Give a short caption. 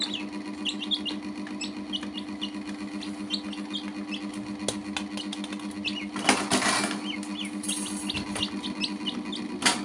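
Chicks and a duckling peeping, a fast stream of short high chirps that thins out later on, over a steady low hum.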